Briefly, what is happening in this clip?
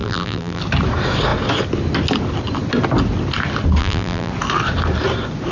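Close-miked eating sounds: wet chewing and lip smacks with many sharp clicks and crunchy bites.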